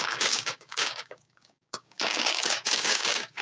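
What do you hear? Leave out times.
A blind-bag packet crinkling and rustling as it is handled and torn open by hand, in several irregular bursts with short pauses between them.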